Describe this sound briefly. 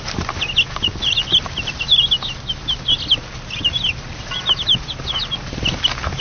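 A flock of two-week-old Light Sussex chicks peeping without pause, many short high calls overlapping.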